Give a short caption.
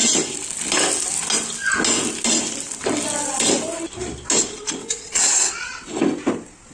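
Steel spoon scraping and clinking against a hot iron tawa as makhana (fox nuts) are stirred and roasted, with a faint sizzle under the repeated scrapes.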